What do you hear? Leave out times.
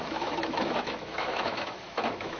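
Diesel engine of heavy earthmoving machinery working.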